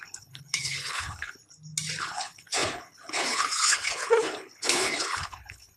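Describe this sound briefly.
Thick chicken curry bubbling in a large aluminium kadai on the heat, with irregular splutters and pops.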